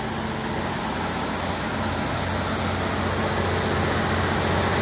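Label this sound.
diesel generator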